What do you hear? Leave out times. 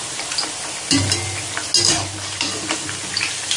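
Battered fritters deep-frying in hot oil in a pan.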